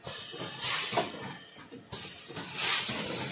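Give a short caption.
Rotary premade-pouch filling and sealing machine running.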